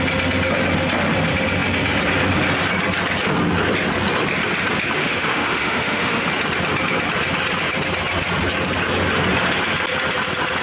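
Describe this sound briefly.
Diesel engines of Komatsu hydraulic crawler excavators running steadily under digging load.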